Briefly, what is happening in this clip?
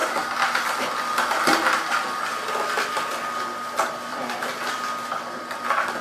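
Horizontal masticating juicer running with a steady motor hum as its auger crushes carrots, with irregular cracks and crunches as the pieces are pressed down the chute.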